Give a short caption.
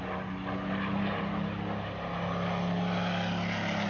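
Supermarine Spitfire's Rolls-Royce Merlin V12 engine during a low display pass.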